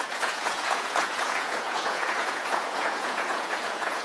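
Audience applauding: many hands clapping at an even, steady level.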